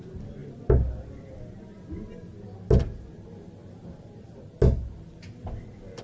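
Three darts thudding one by one into a Winmau Blade 4 bristle dartboard, each a single sharp knock, about two seconds apart.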